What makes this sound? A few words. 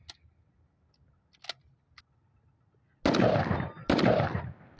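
rifle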